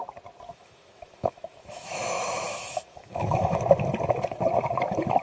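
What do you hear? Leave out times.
A scuba diver breathing through a regulator underwater.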